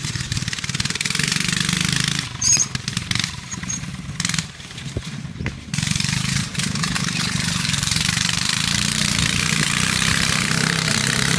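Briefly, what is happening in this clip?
Murray 7 hp buggy's petrol engine running on an open pipe with the exhaust removed, revving up and down as the buggy is driven about, and growing louder in several long swells.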